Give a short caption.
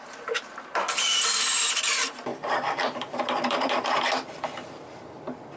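Homemade plywood-jawed bench vise worked by hand: its screw turned by the wooden dowel handle in a metal pipe fitting, giving scattered clicks and knocks and several loud rasping, scraping stretches as the screw and handle move.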